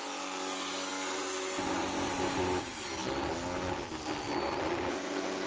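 Corded electric jigsaw running steadily as its blade saws through the thin sheet-metal wall of a chimney ceiling support box.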